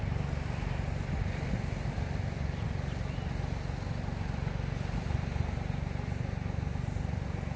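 Steady low engine rumble with a faint even hum in it.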